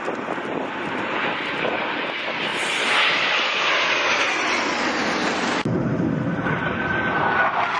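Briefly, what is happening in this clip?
Blue Angels F/A-18 Super Hornet jets flying past, loud jet engine noise with sweeping pitch as the jets pass. The sound changes abruptly a few times where shots are cut together.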